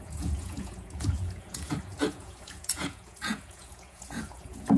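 Chef's knife and fork pulling apart fall-apart-tender braised pork on a wooden cutting board: irregular soft taps of the blade against the board with wet squelches of the meat, about two a second. One sharper, louder knock comes near the end.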